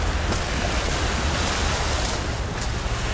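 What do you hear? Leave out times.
Steady outdoor wash of wind and sea.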